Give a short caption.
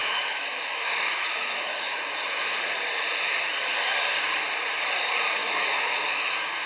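Several electric 1:10 scale RC touring cars racing on a carpet track.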